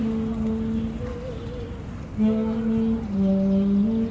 Leikkikenttä Brahe, Porvoonkatu, Helsinki, Suomi - playground saxophone
Saxophone player at the children´s playground.
Helsingfors, Finland, 21 June 2015